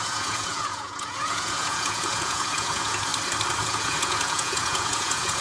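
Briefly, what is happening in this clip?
KitchenAid stand mixer running, its beater mixing flour into cake batter in a steel bowl.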